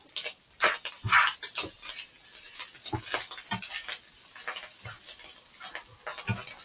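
A cooking utensil knocking and scraping against a large frying pan as fried rice is stirred and tossed, in irregular clicks and knocks.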